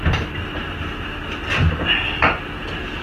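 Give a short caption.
Clunks and knocks of a Honda Pioneer's stock front bumper bumping against the front frame as it is held up and shifted to line up its mounting holes.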